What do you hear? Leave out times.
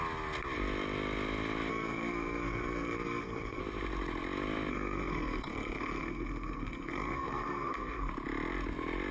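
Dirt bike engine on a trail ride, its pitch rising and falling as the throttle is opened and shut over and over. Three sharp knocks stand out.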